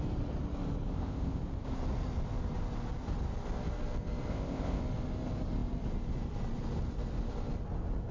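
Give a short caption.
KTM Duke 125's single-cylinder engine droning at riding speed, heard from the saddle over heavy wind rush on the microphone.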